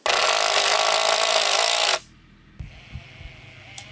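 Cordless drill driving a decking screw into a 2x4, running steadily for about two seconds and then stopping abruptly, followed by a few faint knocks.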